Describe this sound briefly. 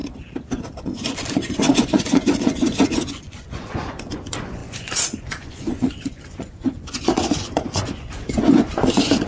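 Metal blade scraping and tearing the old paper cones out of small speaker drivers in metal frames: irregular scrapes, rips and light clicks against the metal, with short pauses between them.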